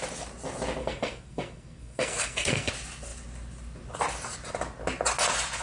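Pages of a picture book being handled and turned: soft, scattered paper rustles, with one sharper tap about two and a half seconds in.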